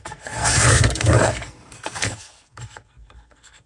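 Paper trimmer's sliding blade drawn through thick collaged card stock, cutting it in half: one scraping sweep lasting just over a second, followed by a click.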